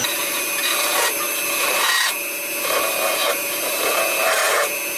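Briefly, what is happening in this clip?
Lathe running with a steady whine while a hand-held turning tool scrapes a small spinning brass workpiece in short, irregular strokes, each a brief harsh scrape.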